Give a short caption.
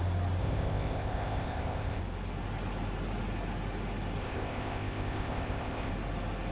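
Class 175 diesel multiple unit running, a steady low diesel rumble with droning tones.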